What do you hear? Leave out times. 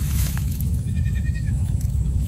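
Steady low rumble of outdoor wind on the microphone.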